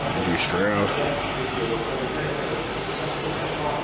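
Indistinct voices murmuring in a large room, with one short voice sound about a second in.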